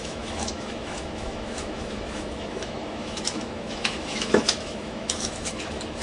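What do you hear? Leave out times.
Kitchen knife cutting into a whole pineapple.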